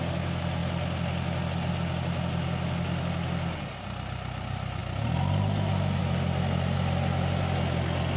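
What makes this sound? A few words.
backhoe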